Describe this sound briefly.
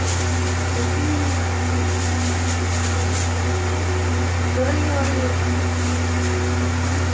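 A steady low hum at an even level, with faint voices murmuring softly in the background.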